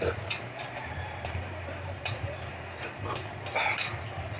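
A fork clicking and scraping against a bowl as noodles are eaten, a handful of short clicks spread through, the loudest just before 4 seconds in. A low steady hum runs underneath.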